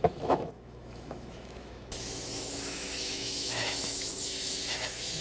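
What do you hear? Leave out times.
Small clicks and a brief clinking of handling.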